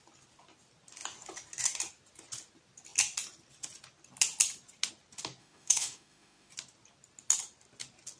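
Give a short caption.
Fingers picking small pieces of shell off the opened top of a raw hen's egg: irregular crisp clicks and crackles of breaking eggshell.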